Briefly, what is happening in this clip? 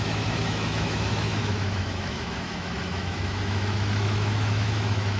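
Diesel engine of a heavily loaded multi-axle lorry pulling slowly up a steep hairpin bend, a steady deep engine drone under load.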